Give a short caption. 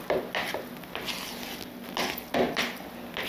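A spoon knocking and scraping against a bowl in irregular sharp clicks, about ten of them, while stirring chipa dough of cassava starch.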